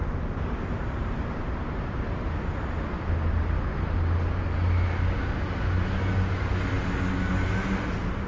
Triest, Via dell'Istria, Italy - traffic tunnel drone
tube resonances in the traffic tunnel below Via dell'Istria. The intense and almost violent drone at this place creates a sonic isolation to the listener, with strong physical impact.
(SD702, DPA4060)
Trieste, Italy, 6 September 2013